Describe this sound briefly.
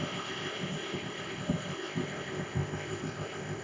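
Motorised drain-cleaning machine running steadily, its spiral cable spinning and rattling as it churns through water in a blocked drain.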